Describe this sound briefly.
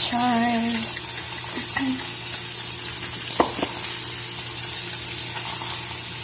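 Steady gentle sizzle and hiss from a pot of milk and sliced potatoes heating on the stove. A few light clicks and taps come through it as seasoning is shaken in.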